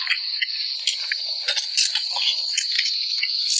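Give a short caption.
Steady high-pitched chirring of insects such as crickets.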